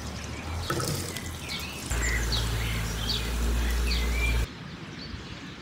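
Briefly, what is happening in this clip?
Birds chirping over a low, uneven wind rumble on the microphone.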